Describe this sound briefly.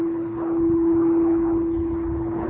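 Quartz crystal singing bowl sung by rubbing a mallet around its rim: one steady, low sustained tone with faint higher overtones.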